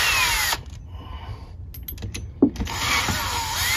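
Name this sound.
power drill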